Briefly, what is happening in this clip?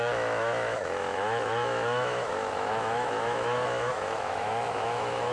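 Stihl 381 two-stroke chainsaw running flat out under load, ripping lengthwise along a large log. The engine note wavers constantly as the chain bites, dipping briefly a few times.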